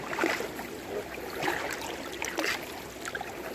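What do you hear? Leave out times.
Water lapping against moored boats.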